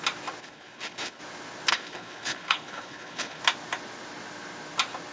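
Front-panel push buttons of a Harman Kardon Citation 23 tuner clicking as they are pressed and released, about five times, each press a pair of light clicks about a quarter second apart, over a faint steady hum.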